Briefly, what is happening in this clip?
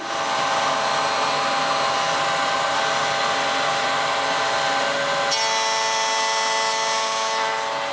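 Power tools cutting and shaping a scrap block of solid polyethylene into a replacement bandsaw pulley, in a run of short takes: a steady machine tone that shifts pitch from take to take.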